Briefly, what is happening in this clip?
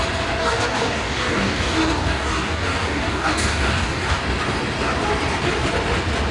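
Freight train of covered hopper cars rolling past close by: a steady sound of steel wheels running on the rails, with occasional sharp clicks and knocks.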